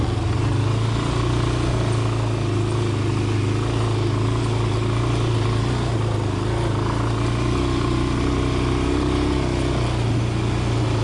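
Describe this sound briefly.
Dirt bike engine running at a low, fairly steady speed while being ridden, its note holding nearly even throughout.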